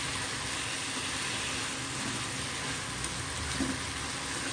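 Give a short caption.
Cubes of raw plantain sizzling steadily in hot oil in a kadai as they are stirred with a spoon, with a few light knocks of the spoon against the pan.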